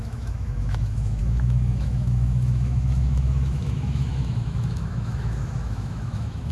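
Car engine rumbling with a steady low note, growing louder about half a second in and easing off again toward the end.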